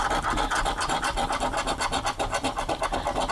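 A coin scratching the coating off a scratch-off lottery ticket in quick, even, rasping strokes, many a second.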